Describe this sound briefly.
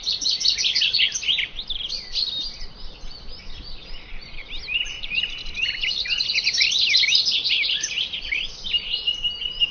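Many birds chirping together, a dense chorus of rapid, high-pitched calls.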